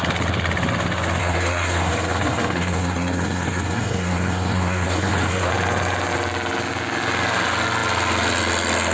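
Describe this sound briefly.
Light two-bladed helicopter taking off and flying away, its engine and rotor running steadily under load with a constant low hum.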